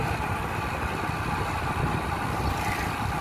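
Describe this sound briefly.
Engine of the vehicle carrying the camera running steadily at cruising speed along a paved road, with road and wind noise.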